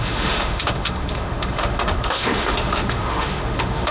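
Plastic squeeze bottle of yellow mustard being squeezed into the mouth and handled: scattered small clicks and sputters, with one louder noisy burst a little past halfway, over a low steady hum.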